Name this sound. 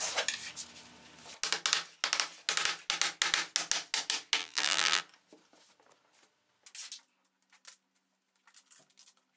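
wood handling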